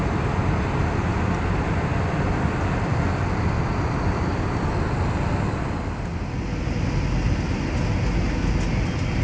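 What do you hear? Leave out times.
Steady cabin noise of an Airbus A320neo in descent: a low engine rumble and rushing airflow, heard from inside the cabin.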